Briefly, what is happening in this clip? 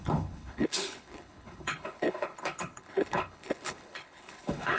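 Metal clinks, scrapes and knocks as a threaded-rod bearing press is taken off a motorcycle swingarm's pivot after pressing in a new bearing: steel nuts, square spacers and the rod handled and pulled free.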